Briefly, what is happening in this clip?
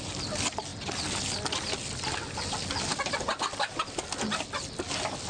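Desi chickens clucking, over the wet squelch of chicken-feed mash being kneaded by hand in a plastic bucket.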